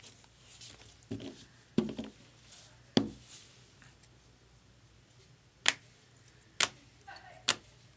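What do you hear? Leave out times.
Trading cards and their plastic holders being handled on a table: a few knocks.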